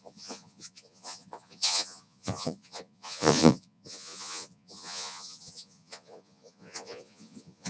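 Cardboard shipping case being opened by hand: a series of scraping and rustling sounds with short knocks as the flaps are pulled back and the case is lifted off the boxes inside, the loudest scrape a little under three and a half seconds in.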